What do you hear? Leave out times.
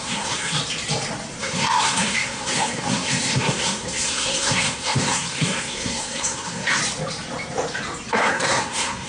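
Dishes and cutlery clinking and knocking as they are put into a kitchen sink.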